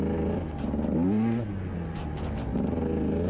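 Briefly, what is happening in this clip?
KTM EXC enduro motorcycle engine, heard from the bike being ridden, revving up and down again and again with the throttle along a trail.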